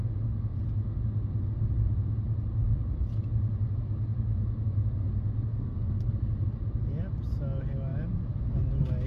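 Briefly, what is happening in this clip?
Car engine and road noise heard from inside the cabin while driving.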